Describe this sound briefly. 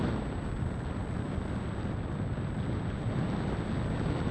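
Model airplane's motor and propeller droning steadily in flight, heard from a camera on the plane, with heavy wind rush over the microphone.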